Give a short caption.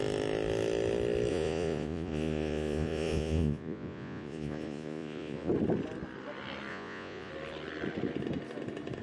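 A motorcycle engine running, its pitch rising and falling as it is revved.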